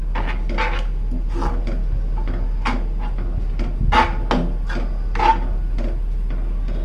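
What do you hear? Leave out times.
Steel spoon stirring a thick curry gravy in a nonstick kadai, scraping along the pan and clicking against it in irregular strokes, with a couple of louder knocks late on.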